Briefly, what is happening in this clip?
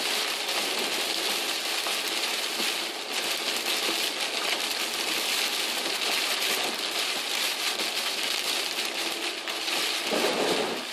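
Heavy typhoon rain falling on a moving car, heard from inside the cabin as a steady loud hiss.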